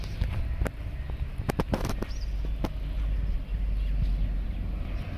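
Wind buffeting the microphone, a steady low rumble, with a few scattered knocks and two brief high chirps, the first just after the start.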